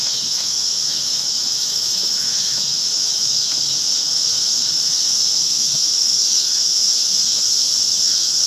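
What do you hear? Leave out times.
Steady outdoor insect chorus, a continuous high-pitched shrilling such as crickets and katydids make on a summer evening.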